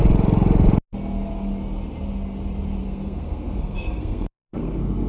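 Small motorcycle engine running while riding, with road noise. It cuts off abruptly about a second in. A quieter stretch with a steady low hum follows, and there is another abrupt cut near the end.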